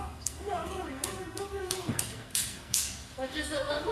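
A child's voice speaking stage lines, indistinct, with a series of sharp taps and short brushing sounds from about half a second to three seconds in.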